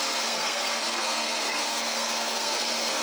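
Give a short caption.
Milling machine spindle running steadily while the cutter takes a light cut in the lower lug of a pistol barrel.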